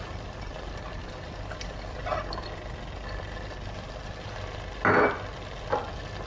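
Kitchenware being handled at a cooking pan: a soft clink about two seconds in, then a sharp knock about five seconds in and a lighter one just after, over a faint steady background.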